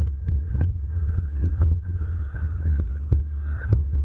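Water slapping and lapping against the hull of a rowing eight, heard as irregular sharp knocks, over a steady low rumble of wind buffeting the microphone.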